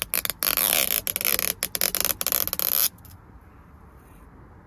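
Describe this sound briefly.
Clear protective film being peeled off a backlit M badge on a leather seat headrest.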